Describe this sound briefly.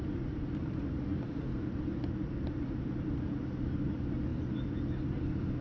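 Steady cabin rumble of a Boeing 787-10 on the ground after landing, with a low hum of engines and air systems.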